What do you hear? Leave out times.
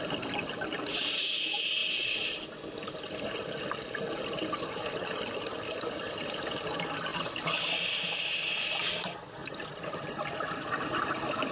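Scuba diver breathing through a regulator underwater.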